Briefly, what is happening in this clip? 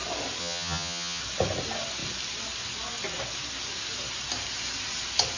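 Food frying in a pan with a steady sizzle, broken by a few light clicks.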